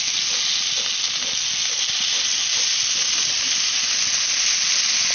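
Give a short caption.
Bacon-wrapped French toast rolls frying in a hot skillet: the bacon fat sizzles with a steady hiss and a few faint pops.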